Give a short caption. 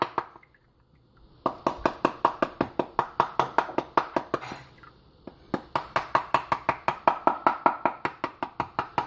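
A wooden spoon whacking the rind of a cut pomegranate half held over a bowl of water, knocking the seeds out.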